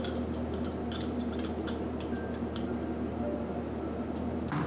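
Small metallic clicks and ticks of a hand driver working the screws of a model aircraft engine's carburetor as it is taken apart, with one sharper click about four and a half seconds in, over a low steady hum.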